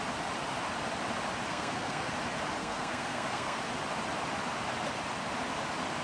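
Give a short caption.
Steady rushing of a flowing river, an even wash of water noise with no rhythm, broken by two abrupt cuts.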